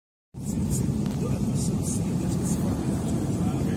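Passenger-jet cabin noise: a loud, steady low rumble that starts abruptly about half a second in, with faint passenger voices behind it.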